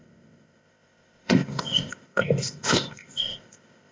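A few sharp clicks and taps, the loudest about three seconds in, with two brief high chirps between them.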